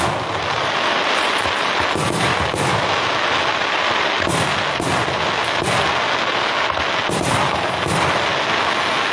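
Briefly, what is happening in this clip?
Daytime fireworks barrage.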